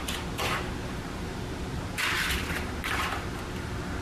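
Metal spoon scraping and clicking against a ceramic bowl while scooping buttery graham cracker crumbs: a few short scrapes and clicks, one slightly longer scrape about two seconds in.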